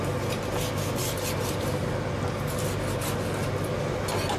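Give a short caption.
Poultry shears and a chef's knife clicking and knocking against a wooden cutting board while a roast duck is carved apart at the leg joints. A few sharp knocks are scattered through it.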